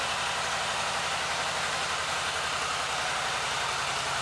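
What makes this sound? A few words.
motorcycle engine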